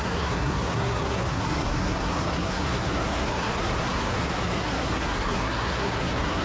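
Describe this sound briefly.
Steady rushing and splashing of a small mountain-stream waterfall pouring over rocks into a pool.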